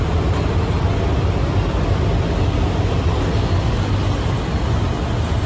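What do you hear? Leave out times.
Three coupled Dv12 diesel-hydraulic locomotives approaching with a freight train, their engines giving a steady deep rumble.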